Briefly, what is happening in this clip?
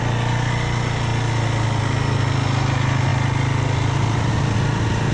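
ATV engine running steadily at low speed, heard from on board the machine.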